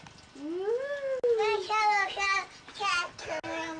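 A cat meowing several times. The first meow is long and rises then falls, starting about half a second in; shorter, higher meows follow around two and three seconds in, and another comes near the end.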